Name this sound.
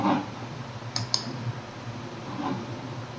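computer mouse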